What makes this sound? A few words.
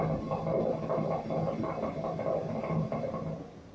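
hookah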